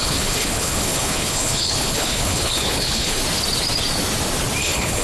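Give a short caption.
Outdoor ambience: steady low background noise with a few faint, short bird chirps scattered through it.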